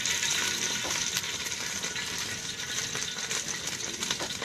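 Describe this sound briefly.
Coconut oil sizzling and crackling with many small pops as it heats in a hot aluminium pot.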